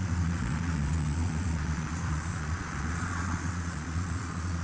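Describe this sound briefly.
Steady high-pitched drone of insects, with faint rustling now and then.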